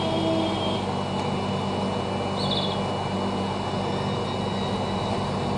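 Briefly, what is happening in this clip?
Hot air rework gun blowing steadily with a low electrical hum, heating a phone's circuit board while the charging connector is worked on with tweezers.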